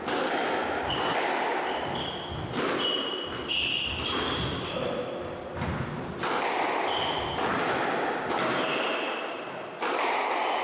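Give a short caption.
Squash rally.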